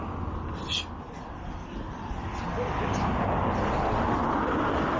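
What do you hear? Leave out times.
A car passing along the street.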